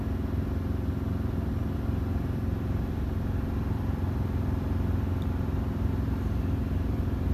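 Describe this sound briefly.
A steady low engine hum.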